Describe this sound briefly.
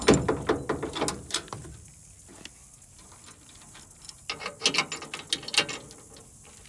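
A steel trailer coupler set onto a truck's hitch ball and the trailer's steel safety chains clinking and rattling against the hitch, in two bouts.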